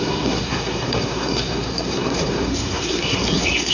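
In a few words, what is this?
bird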